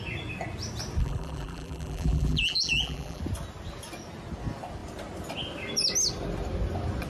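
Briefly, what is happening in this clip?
Yellow-cheeked tit calling.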